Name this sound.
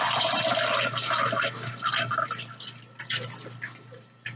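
water bottle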